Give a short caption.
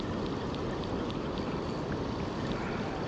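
Steady rush of fast-flowing river water, with faint irregular ticks over it.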